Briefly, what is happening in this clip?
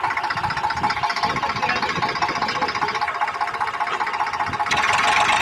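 Eicher 548 tractor's diesel engine running with a steady rapid pulse.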